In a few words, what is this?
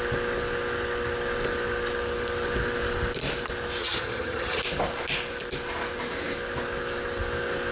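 lock pick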